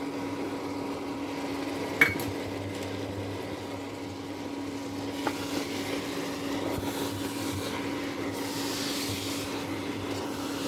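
Spoon stirring grated coconut into spices frying in a pressure cooker, with a faint sizzle and one sharp clink against the pot about one and a half seconds in, over a steady hum.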